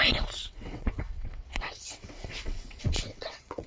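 Handling noise from a handheld phone being moved about: scattered short knocks and rubbing, with a soft, breathy whisper-like hiss near the start.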